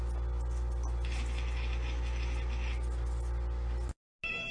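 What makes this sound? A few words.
cat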